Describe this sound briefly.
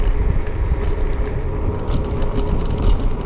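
Wind buffeting the microphone of a backpack-strap-mounted GoPro Hero 5 Session while riding a bicycle, a steady low rumble mixed with tyre and road noise.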